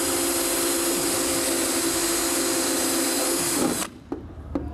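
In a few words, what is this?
power drill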